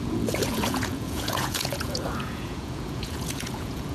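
Shallow water sloshing and lapping at the bank as a hooked carp is drawn into the shallows, with a few sharp ticks a little under two seconds in.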